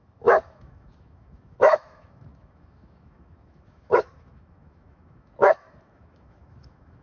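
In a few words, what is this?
dog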